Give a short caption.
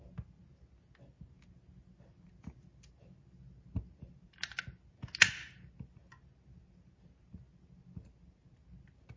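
Scattered light clicks as a long-nosed utility lighter is worked to light the wicks of a three-wick jar candle.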